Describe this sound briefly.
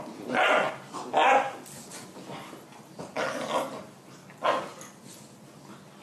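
Puppies barking and growling in play: several short, separate barks.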